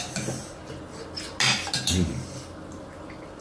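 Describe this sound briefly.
Metal spoons clinking and scraping against a plate and a bowl as people eat: about five sharp clinks.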